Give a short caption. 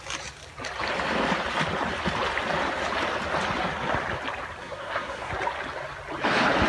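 Water splashing and sloshing as African elephants wade and swim through a river, mixed with wind and reeds rustling against the microphone, with a few sharp knocks.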